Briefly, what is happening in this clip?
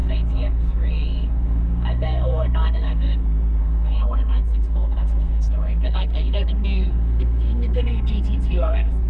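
A man and a woman talking over the steady low rumble of a McLaren 570S Spider on the move with its roof down.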